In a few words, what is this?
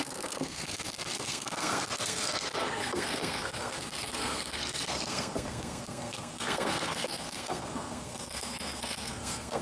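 fish splashing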